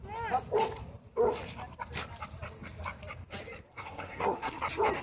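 Several dogs barking and yipping while playing, with a few quick rising-and-falling whining yelps about half a second in.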